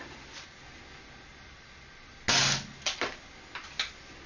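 A single shot from a .22 air rifle of UK legal-limit power: a sharp crack about two and a half seconds in as the pellet strikes the coconut's shell without penetrating it. A few lighter clicks follow.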